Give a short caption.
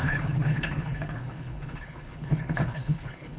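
Heritage electric tramcar running on its rails: a low rumble of motor and wheels that swells and eases.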